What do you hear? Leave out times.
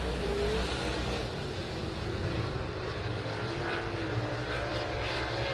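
Super late model dirt-track race cars' V8 engines running hard around the oval, a loud continuous engine noise whose pitch wavers up and down as the cars go through the turns and past.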